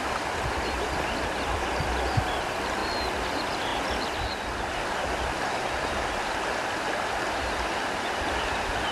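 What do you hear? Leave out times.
Steady wind noise.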